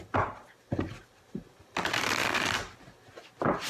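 A deck of cards being shuffled by hand: a few short sharp clicks of the cards, then a dense riffling rustle of about a second starting about two seconds in, and one more click near the end.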